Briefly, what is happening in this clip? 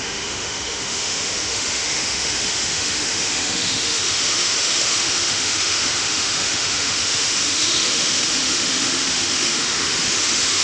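Fiber cement board production line machinery running: a steady, even din of conveyors and plant with a faint low hum.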